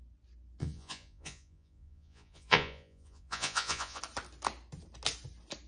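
Tarot cards being shuffled by hand: scattered sharp snaps and slaps of the cards, with a quick run of rapid card flicks about three seconds in.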